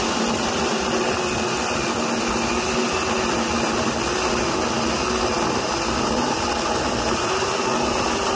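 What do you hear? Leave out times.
Ridgid 18-volt cordless chainsaw cutting through a 5- to 6-inch ash log: a steady electric motor whine with the chain rasping through the wood, its pitch dipping now and then under load.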